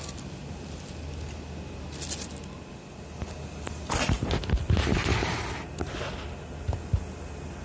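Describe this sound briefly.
Plastic bag being handled: scattered rustles and clicks.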